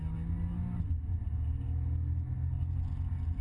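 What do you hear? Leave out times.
Porsche 911 Carrera GTS's 3.8-litre flat-six heard from inside the cabin, pulling hard under acceleration.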